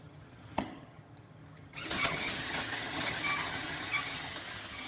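Electric arc welding: the arc strikes about two seconds in and crackles and sizzles steadily for about three seconds as a brace is welded onto the steel bumper mount and ATV frame, easing off near the end. A single sharp click comes just before, under a second in.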